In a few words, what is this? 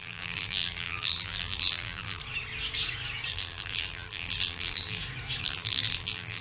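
parrot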